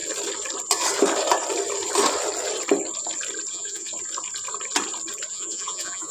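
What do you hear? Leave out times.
Thick chicken curry gravy bubbling and sizzling in a pot, oil starting to separate at the sides, while a spoon stirs it, with scattered clicks of the spoon against the pot.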